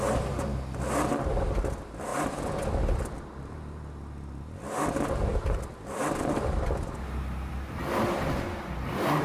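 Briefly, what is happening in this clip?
A 2022 Bentley Flying Spur's engine starts, settles to a low idle and is blipped again and again, with short revs between stretches of idle.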